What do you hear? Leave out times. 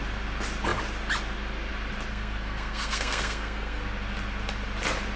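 A steady low hum.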